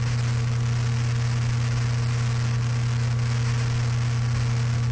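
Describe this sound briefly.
Steady low electrical hum with hiss from a microphone recording chain, with noise suppression switched off, and a few faint clicks of crackle.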